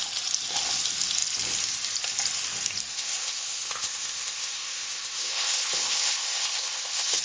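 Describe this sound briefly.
Chopped onion hits hot oil in a nonstick wok and sizzles at once with a steady hiss.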